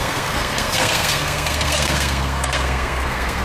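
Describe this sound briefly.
Caterpillar wheeled excavator's diesel engine running and revving under load as it pulls apart a wood-frame house, with sharp cracks and crashes of breaking timber and falling debris.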